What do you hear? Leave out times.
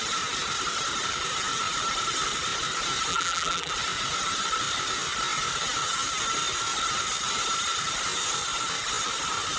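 Sawmill bandsaw running steadily with a high whine as short log sections are fed by hand through its blade and cut into small blocks.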